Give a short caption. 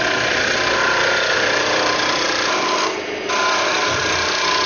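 Stabilo 900 UG wood lathe turning a wooden workpiece while a hand-held turning chisel cuts it.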